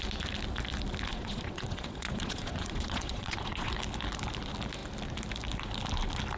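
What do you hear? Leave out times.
A whisk beats softened cream cheese in a glass bowl, with wet squishing and the wires clicking against the glass.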